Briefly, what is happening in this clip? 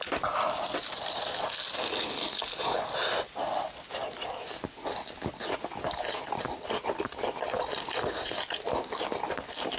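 Close-miked eating of deep-fried cheese roll cutlets: bites into the crisp breadcrumb crust and chewing, a dense run of crunching and crackling clicks.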